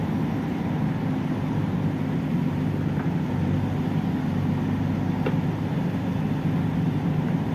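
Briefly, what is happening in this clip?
JCB backhoe loader's diesel engine running steadily while it works, with a few faint knocks.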